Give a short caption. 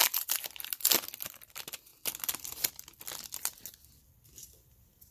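Foil wrapper of a football trading-card pack being torn open and crinkled by hand.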